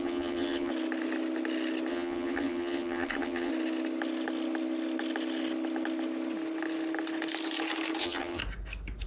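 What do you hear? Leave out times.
Pencil eraser rubbing on drawing paper.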